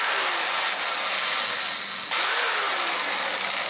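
Hand-held Black & Decker 3/8-inch electric drill running as its bit bores through a hard, winter-dried buckeye. It starts suddenly, eases a little, then gets louder again just past halfway.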